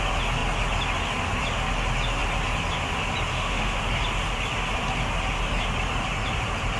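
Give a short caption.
A large flock of young broiler chickens calling all at once, a dense steady chatter of many overlapping peeps, over a low steady hum.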